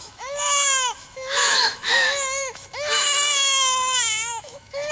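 Newborn baby crying: a string of about five wavering wails, one after another with short breaths between them. These are a newborn's cries just after birth.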